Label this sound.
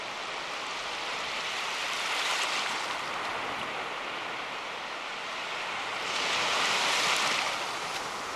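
ambient noise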